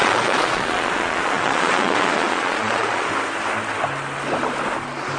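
Ocean waves surging: a steady rushing wash that swells in at the start and slowly eases off.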